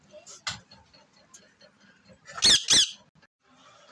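Rose-ringed parakeet (Indian ringneck) saying its name 'mitthu' in two loud, shrill syllables near the end, after a brief softer chirp under a second in.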